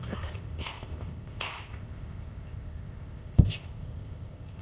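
Food containers and tableware being handled on a table: a few light clicks, a sharp click about one and a half seconds in, and a louder dull knock a couple of seconds later as something is set down, over a faint steady hum.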